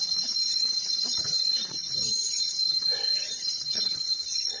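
Spinning reel's drag buzzing steadily as a hooked fish pulls line off against it, with the drag left loose.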